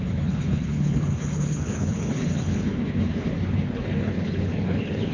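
Main battle tank driving: a steady deep engine drone, with a thin high whine over it that stops about halfway through.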